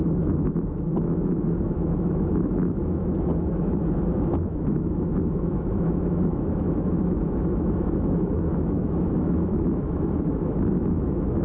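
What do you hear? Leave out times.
Wind buffeting a handlebar-mounted camera's microphone, mixed with tyre and road noise from a road bike riding at speed: a loud, steady low rumble.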